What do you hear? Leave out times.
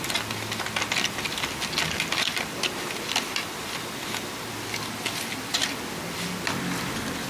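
Small plastic spoon stirring pancake powder and water in a thin plastic tray, faint irregular clicks and scrapes as it knocks against the bottom and sides while the mix turns into batter.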